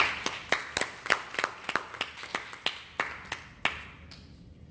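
A small audience clapping: scattered, uneven hand claps that thin out and stop about four seconds in.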